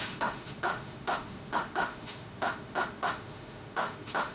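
Pen tapping and clicking against the glass of an interactive display board during handwriting, about two or three sharp taps a second.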